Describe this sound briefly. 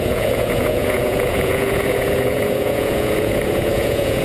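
Lambretta GP scooter with a TS1 kit, its single-cylinder two-stroke engine running at road speed. The engine note rises and falls as the throttle and gears change, over a steady low road rumble.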